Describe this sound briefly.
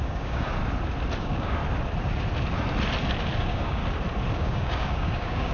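Wind rushing over the microphone of a camera on a bicycle moving at speed, a steady loud low rumble with a hiss above it.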